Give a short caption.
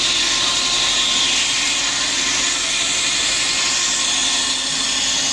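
Large belt-driven circular saw on a rack sawbench ripping lengthwise through a timber baulk: a steady, loud hissing whine of the blade cutting the wood, over a low hum from the spinning drive.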